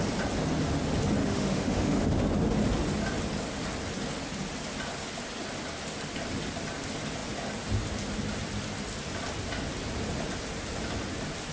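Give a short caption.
Steady rain with a thunderstorm.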